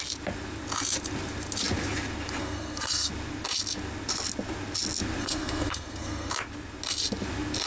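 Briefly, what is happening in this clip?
Tiny knife tapping and scraping on a miniature wooden cutting board as something is chopped fine, in sharp irregular clicks.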